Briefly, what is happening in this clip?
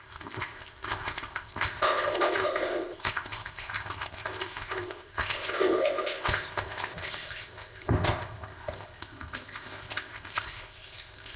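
Hands sloshing and rubbing raw frog pieces in water in a plastic basin.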